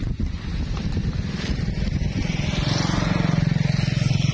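Small engine running with a rapid, even putter, growing louder from about halfway through.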